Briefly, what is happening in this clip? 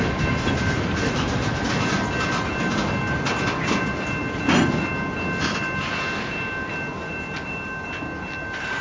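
Freight cars (gondolas and boxcars) rolling past with a continuous rumble of wheels on rail, clacking over the joints.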